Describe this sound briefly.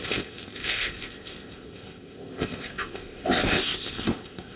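A cardboard trading-card box being handled and opened: scattered light taps, scrapes and rustles of cardboard.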